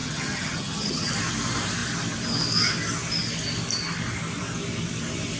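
A few short, high bird chirps over a steady outdoor hiss.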